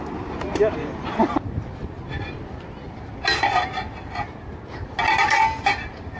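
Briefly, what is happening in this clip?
Steel practice blades of a messer and a sword-and-buckler clashing in sparring.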